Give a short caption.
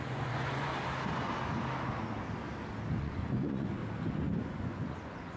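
Electric lift motor of a CH5065 portable scissor-lift platform running steadily as it slowly raises a folded power wheelchair.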